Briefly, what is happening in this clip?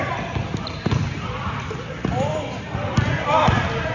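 Basketball game on a hardwood gym floor.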